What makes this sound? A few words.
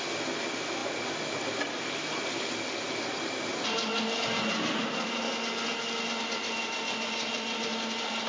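machine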